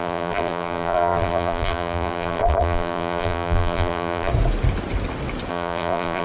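Underwater ambience heard through a camera housing: faint scattered clicks and crackle, with a brief sharper cluster of clicks and knocks a little under two and a half seconds in and a few softer knocks a couple of seconds later.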